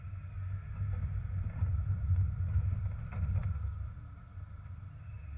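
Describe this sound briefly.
Jeep TJ engine rumbling and revving in surges as the Jeep climbs over rock ledges.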